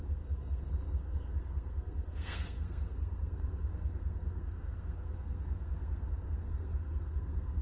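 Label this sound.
diesel locomotive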